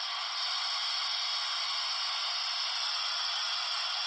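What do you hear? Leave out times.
Simulated steam safety valves blowing off, played through the speaker of a sound-fitted Dapol Gresley A4 model locomotive: a loud, steady hiss.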